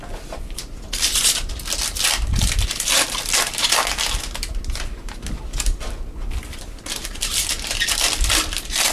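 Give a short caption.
Plastic wrappers of Panini Contenders basketball card packs crinkling and tearing as gloved hands open them.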